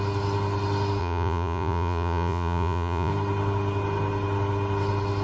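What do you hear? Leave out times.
Jewelry lathe running with a steady motor hum while a diamond tool skims the outer surface of a wedding band, a faint high cutting hiss coming and going.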